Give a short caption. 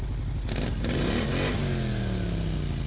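ATV engines running.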